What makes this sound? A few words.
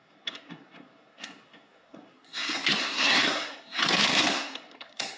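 impact driver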